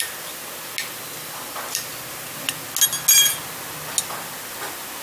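Steel tweezers prying a metal RF-shield cover off a Redmi 8A phone motherboard: a series of sharp metallic clicks, with a short ringing clink a little past three seconds in as the thin metal lid comes free.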